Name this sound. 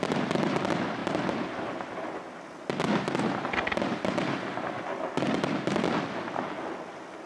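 fireworks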